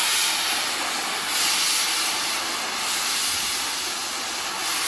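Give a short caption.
Single-disc rotary scrubber working a soapy, foam-covered carpet: the spinning brush gives a steady wet scrubbing noise.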